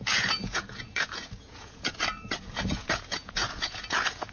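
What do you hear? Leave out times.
A small metal hand trowel scraping and digging through dry gravelly soil, with stones knocking and clinking against the blade in a fast, irregular run of sharp scrapes and clicks.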